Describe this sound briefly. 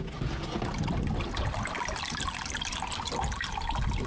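Water running into a plastic live-well tub holding cuttlefish, splashing and trickling from the inlet pipe.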